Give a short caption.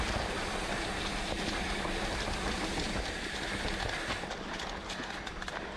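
Mountain bike rolling fast down a dry dirt trail.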